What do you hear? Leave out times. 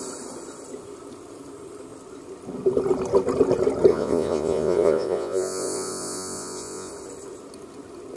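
Scuba diver breathing through a regulator underwater: a hissing inhalation.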